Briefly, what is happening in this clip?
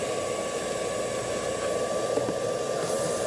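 Vacuum motor running steadily, a continuous rushing drone with a high steady whine over it, as its hose cleans the floor mat of a semi truck cab.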